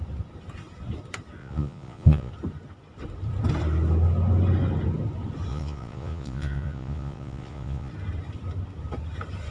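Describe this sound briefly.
Cabin noise of a van being driven: a low engine and road rumble that swells and eases, with a few sharp clicks or knocks.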